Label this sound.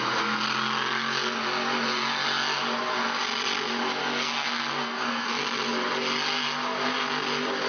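monster truck engine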